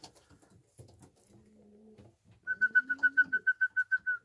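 Domestic pigeons cooing, several low coos of about a second each. In the middle comes a quick run of about a dozen short, high, evenly spaced chirps, the loudest sound.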